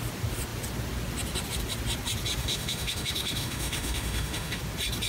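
A paper blending stump rubbing graphite on drawing paper in quick short strokes, several a second. The strokes are faint and scratchy, starting about one and a half seconds in and thickening near the end.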